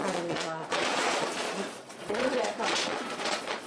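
Brown paper grocery bags rustling and crinkling as groceries are pulled out and set down on the counter, with several people talking over it.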